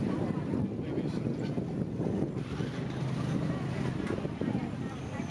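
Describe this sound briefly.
Street traffic with small motorbike engines running and passing, over a continuous low rumble.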